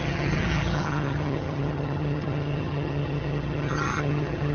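A macaque gives a short, wavering squeal about three and a half seconds in, over the steady low hum of a motor engine running nearby.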